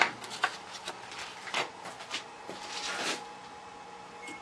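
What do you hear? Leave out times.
Clicks and clatter of a plastic parts tray being handled and set down at an X-ray baggage scanner's conveyor.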